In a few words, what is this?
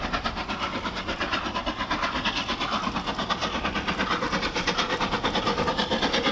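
steam locomotive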